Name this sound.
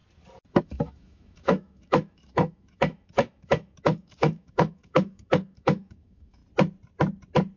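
striking blows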